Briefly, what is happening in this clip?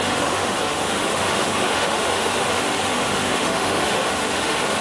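Mountain rescue helicopter hovering overhead, its rotors and engine making a loud, steady drone that does not change.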